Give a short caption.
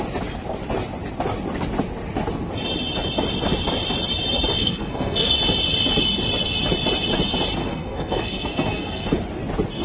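Indian Railways passenger coaches rolling past with a steady rumble and rapid clickety-clack over the rail joints.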